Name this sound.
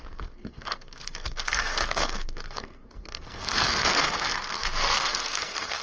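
foil wrapper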